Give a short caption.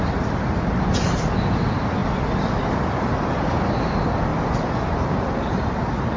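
Steady noise of road traffic.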